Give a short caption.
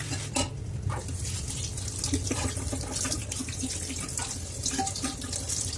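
Kitchen tap running into a stainless steel sink as an enamel kettle is washed and rinsed. A few sharp knocks of the kettle against the metal sink cut through the water.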